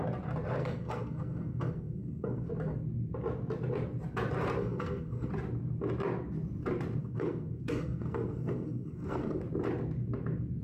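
Plastic helmet shell pieces being handled and pressed together: irregular rubbing, creaking and clacking of thin plastic, with a sharper knock near the end, over a steady low hum.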